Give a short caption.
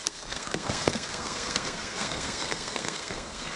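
Mountain bike tyres rolling over dry leaf litter and twigs on a forest trail: a continuous crackling rustle broken by scattered sharp clicks and knocks.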